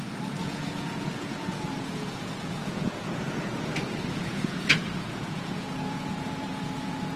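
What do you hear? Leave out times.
A mobile crane's engine runs steadily as a low, even hum while it works.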